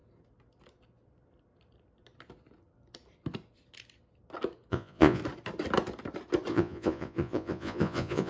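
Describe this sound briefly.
Utility knife cutting through a plastic gallon milk jug.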